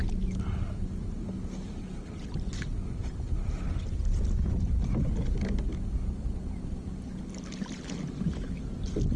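Wind on the microphone and water against a kayak's hull, with a few scattered knocks.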